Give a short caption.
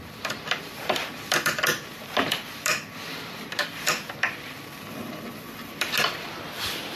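Small metal hand tools, a 7 mm open-end wrench and a flat screwdriver, clicking and clinking irregularly against the nuts and metal hub of a variable-pitch propeller as the nuts are tightened.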